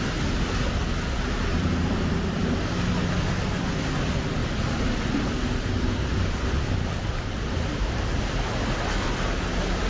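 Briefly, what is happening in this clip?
Heavy rain falling in a steady, dense hiss.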